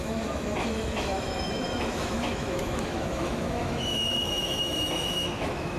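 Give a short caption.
485-series electric train rolling slowly into a station platform as it arrives, with a steady rumble from the passing cars.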